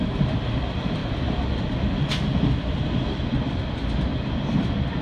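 Running noise of a Hanshin Main Line limited express train heard from inside the front car: a steady rumble of the wheels on the rails, with one sharp click about one and a half seconds in.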